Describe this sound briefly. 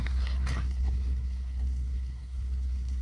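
Masses of emerging periodical cicada nymphs crawling over dry leaf litter, a soft crackling patter that sounds like rain, over a low steady rumble.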